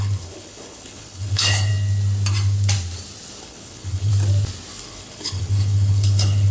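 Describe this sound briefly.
Onion pakoras sizzling in hot oil in a stainless-steel kadhai, with a slotted steel spoon scraping and clinking against the pan as the fritters are turned and lifted out.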